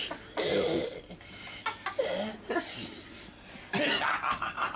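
Small audience laughing and chuckling, with a cough-like breathy burst at the start and a run of short noisy bursts of laughter about four seconds in.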